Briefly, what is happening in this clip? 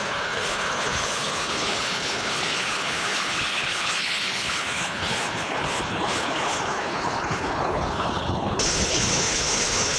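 Small jet engine of the MAGMA unmanned aircraft running at high power with rushing air.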